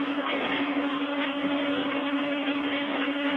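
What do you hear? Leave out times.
Steady hum and hiss of an open spacewalk radio audio channel, with a constant low droning tone and a few faint clicks.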